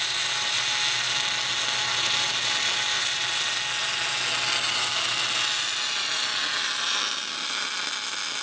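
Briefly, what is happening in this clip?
MIG welding arc from an ESAB Rebel EMP 235ic running .035 wire fast and hot, at about 29 volts and 220 amps.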